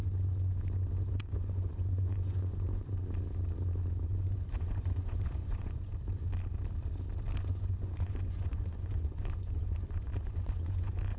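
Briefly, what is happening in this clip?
Off-road vehicle driving a gravel track, heard from its hood: a steady low engine drone with scattered rattles and gravel knocks.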